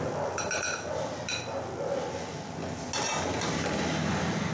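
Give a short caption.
Metal serving spoon clinking against a glass plate and a steel pot as cooked rice is spooned out.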